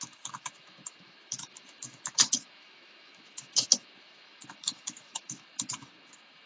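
Soft computer keyboard typing in short runs of keystrokes with brief pauses between them.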